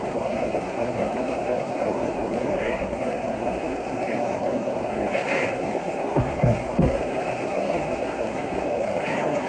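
High-velocity dog dryer running steadily, its hose blasting bulk water out of a wet dog's thick double coat. A few short low thumps come a little past the middle and again near the end.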